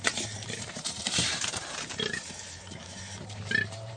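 Warthog calls in a few short, separate sounds over a steady low hum.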